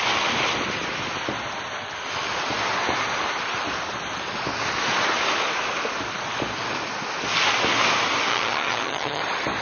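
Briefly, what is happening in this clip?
Small sea waves washing and lapping, with wind buffeting the microphone.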